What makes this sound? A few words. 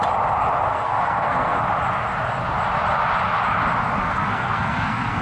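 engine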